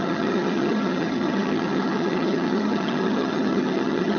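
Steady, even roar of a street stall's wok stove burner, with oil bubbling in the deep-frying wok.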